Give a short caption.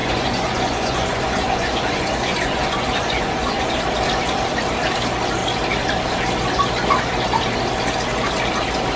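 Water trickling steadily in a fish aquarium, with a few light drips. A low steady hum runs underneath.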